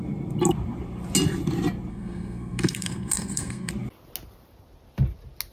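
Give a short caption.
Kitchen handling over a steady low hum: the clicks and knocks of a plastic coffee bottle and a ceramic mug. After a cut, a few knocks on a wooden desk and the crinkling of a chocolate's wrapper.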